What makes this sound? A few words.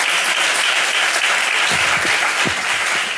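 applause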